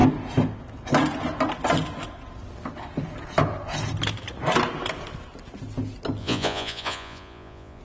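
Irregular clinks and knocks of equipment being handled as the foam pickup hose is taken off a fire engine, stopping about a second before the end.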